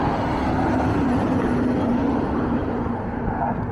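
F-16 fighter jet roaring overhead during an aerobatic display, a steady rumble that eases off slightly near the end.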